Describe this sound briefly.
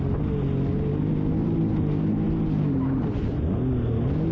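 Motor watercraft engine running on the water, its pitch rising and falling repeatedly as the throttle is worked, with wind buffeting the microphone.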